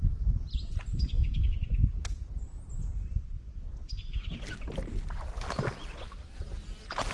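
Songbirds calling several times, each call a high note followed by a quick falling run of chirps, over a steady low wind rumble on the microphone. Near the end a louder rushing, splashing burst of water and kayak noise.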